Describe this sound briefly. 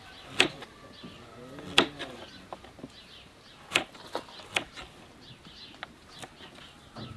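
Kitchen knife chopping potatoes on a wooden board.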